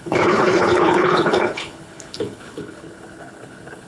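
Hookah water base bubbling as smoke is pulled through the hose, a dense gurgle lasting about a second and a half before fading to a few faint sounds.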